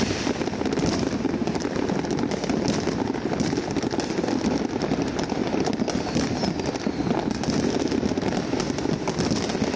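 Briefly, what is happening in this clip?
Many fireworks and firecrackers going off at once all around: a continuous barrage of bangs, pops and crackling with no pause.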